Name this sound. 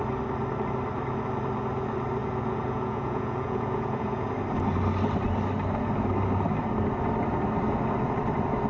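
machine gun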